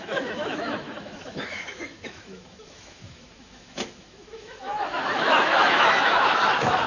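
Studio audience laughing, in scattered bursts at first and then swelling into loud laughter about four and a half seconds in. There is a single sharp click or knock just before the laughter swells.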